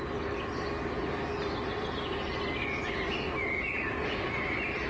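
Small birds chirping and trilling, most busily in the second half, over a steady low hum and rumble from a Southern Class 313 electric train approaching in the distance.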